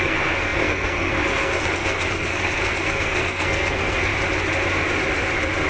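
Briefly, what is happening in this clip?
Steady mechanical drone of a ferry's engine, an even low hum under a broad hiss that holds at one level throughout.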